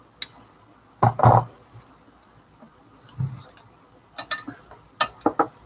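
Handling noise from a hand bumping and brushing against the camera. There are two close knocks a little over a second in, a dull thud midway, then a quick run of small clicks and taps in the second half.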